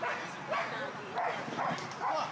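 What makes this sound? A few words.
dog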